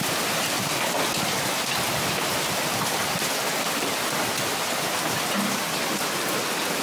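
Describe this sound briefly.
Hailstorm with heavy rain: a steady hiss of downpour, dotted throughout with sharp ticks and cracks of hailstones striking the ground and nearby surfaces.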